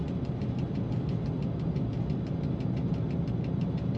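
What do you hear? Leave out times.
ST44 'Gagarin' diesel locomotive's two-stroke V12 engine running steadily, heard from inside the cab as an even, low drone that does not change.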